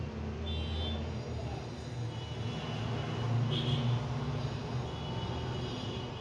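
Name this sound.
traffic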